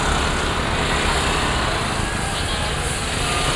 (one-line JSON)
{"title": "Bade St., East Dist., Taichung City - Walking through the traditional market", "date": "2017-03-22 08:28:00", "description": "Walking through the traditional market", "latitude": "24.14", "longitude": "120.69", "altitude": "83", "timezone": "Asia/Taipei"}